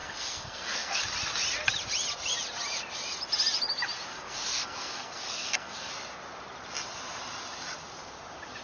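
Scratchy rubbing and rustling noise, repeated through the first half, with a bird chirping several times and giving a quick trill about three and a half seconds in.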